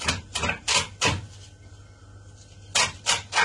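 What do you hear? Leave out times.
Knife chopping a pile of fresh herbs, garlic and coarse salt on a cutting board.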